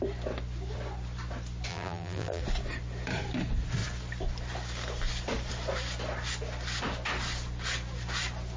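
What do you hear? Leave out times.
Silicone spatula scraping and tapping soap batter out of a plastic pitcher onto a loaf mold: scattered light knocks and scrapes over a steady low hum.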